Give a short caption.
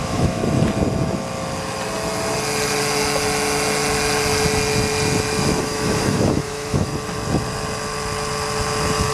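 12-volt electric fluid-extraction pump running, sucking used CVT fluid up a hose from the transmission, amid irregular clattering noise.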